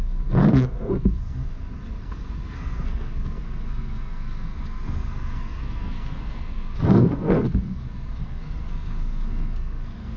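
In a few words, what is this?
windshield wiper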